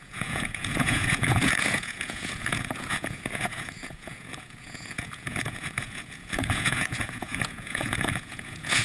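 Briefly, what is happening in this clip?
Skis cutting through deep powder snow: irregular rushing surges of snow with a few sharper hissing peaks as the skier turns.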